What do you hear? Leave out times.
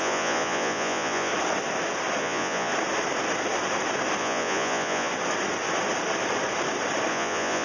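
Steady, even machine noise of a core-filled puffed snack extrusion line running, its electric motors and extruder going at a constant pace with no changes.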